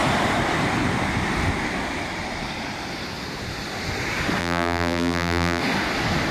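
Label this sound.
surf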